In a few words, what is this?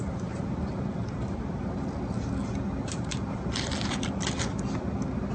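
tape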